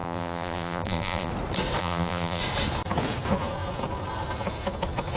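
Tank-rinsing wand flushing sediment out of an RV water heater tank through the anode-rod port: faint spattering of water, with a few sharp clicks of the metal wand at the tank opening about one and two seconds in.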